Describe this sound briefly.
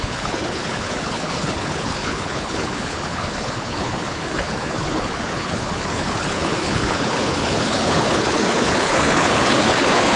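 Rushing water of a cascading mountain stream.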